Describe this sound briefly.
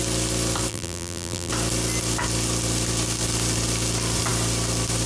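Broccoli, onions and garlic sizzling steadily in a nonstick skillet, with a steady low hum underneath.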